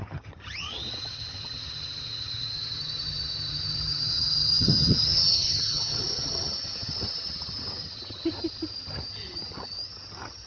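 Small quadcopter drone's motors and propellers spinning up and flying: a high whine that rises sharply about half a second in, then holds, loudest about five seconds in and easing afterwards. A brief low rumble comes about five seconds in.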